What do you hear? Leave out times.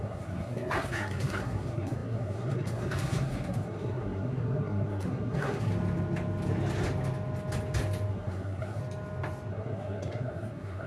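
Kitchen work sounds: a steady hum with a constant tone, broken by scattered short clinks and knocks of cookware and utensils being handled.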